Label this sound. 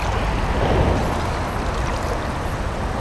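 water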